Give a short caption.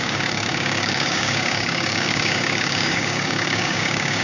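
Farmall Super M and Farmall M tractors' four-cylinder engines running together under load as the pair pulls a weight-transfer sled in a team pull.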